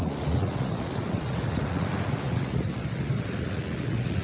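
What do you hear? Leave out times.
Surf breaking steadily on a sandy beach, with wind buffeting the microphone as a low rumble throughout.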